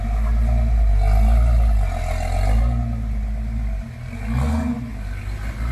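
Off-road vehicle's engine running and revving up and down under load, with a low rumble. It eases off about four seconds in, then picks up again.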